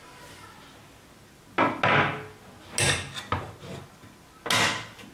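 Sharp knocks and clunks from handling a tilt-head stand mixer and its stainless steel bowl: about five hard knocks starting around two seconds in, as the mixer head with its dough hook is swung down into place over the bowl.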